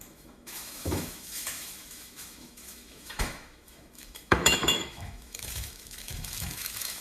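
Kitchenware being handled: a few separate knocks, then a louder clatter with a ringing clink about four and a half seconds in.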